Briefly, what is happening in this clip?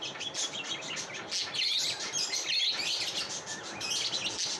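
Budgerigars chirping and chattering in short, quick, irregular bursts.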